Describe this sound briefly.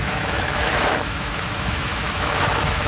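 Heavy rain pouring steadily in a thunderstorm, with a few brief louder surges.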